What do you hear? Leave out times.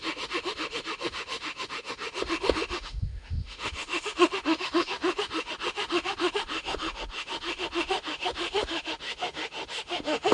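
Small hand saw cutting through a wooden stick held on a chopping block, quick back-and-forth rasping strokes.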